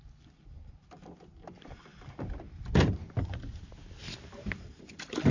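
Two loud knocks on a fishing boat, about two and a half seconds apart, with lighter clicks and rattles of handled gear between them.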